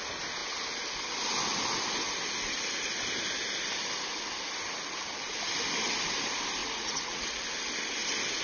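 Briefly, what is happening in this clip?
Small sea waves washing over a flat rocky shore.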